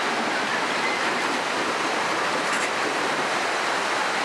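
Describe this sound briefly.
Flood-swollen mountain river rushing over boulders: a loud, steady roar of water.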